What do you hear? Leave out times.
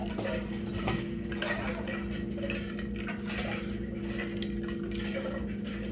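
Light clicks and taps of kitchen utensils being handled, scattered irregularly over a steady low hum.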